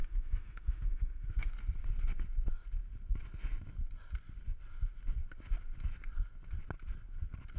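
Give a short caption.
Mountain bike descending rough dirt singletrack at speed, heard from a chest-mounted action camera: continuous clattering and knocking of the bike over roots and rocks, tyres on dirt and a heavy low rumble.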